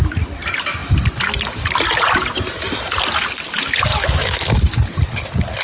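Fillet knife cutting pike fillets away from the backbone and ribs, in irregular scraping strokes, with low rumbling bumps underneath. The sound cuts off abruptly near the end.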